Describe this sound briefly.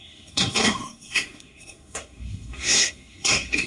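A metal spoon scraping and clinking against a metal pressure cooker and a steel plate as cooked vegetable is dished out.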